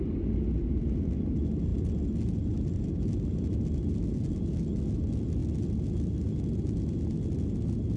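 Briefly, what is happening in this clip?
Jet airliner's engines heard from inside the cabin.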